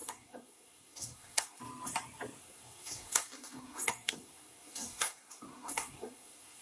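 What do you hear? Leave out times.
Toroidal common mode choke winding machine at work, winding copper wire onto a ring core: a busy run of sharp irregular clicks and mechanical clatter over a low running hum.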